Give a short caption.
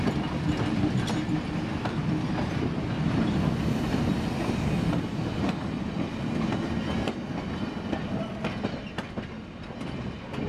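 A steam-hauled train of freight cars rolling past close by: steady clatter of wheels over the rails.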